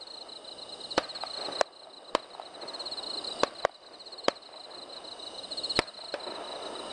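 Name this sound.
fireworks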